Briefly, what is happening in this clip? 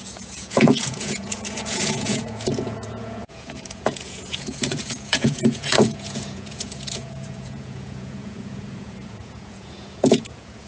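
Pine and plywood blocks handled on a workbench: a handful of sharp wooden knocks as pieces are set down and knocked together, with rubbing and sliding of wood in between.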